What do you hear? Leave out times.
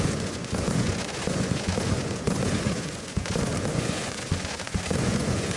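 Compound firework cake firing its 20 mm and 25 mm shots in quick succession.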